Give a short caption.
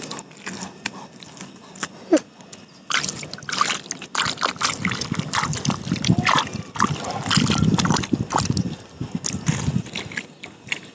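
Bare hands digging and scooping in wet mud, with irregular squelches, slaps and rustling grass.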